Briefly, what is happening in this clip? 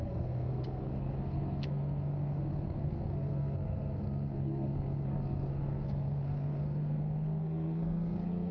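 The 1988 RUF CTR Yellow Bird's twin-turbo flat-six, heard from inside the cabin as the car pulls away.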